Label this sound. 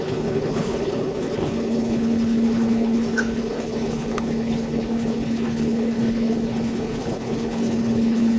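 room hum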